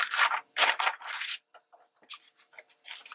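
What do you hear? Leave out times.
Paper rustling and sliding as magazine pages and card sheets are handled and shuffled on a cutting mat.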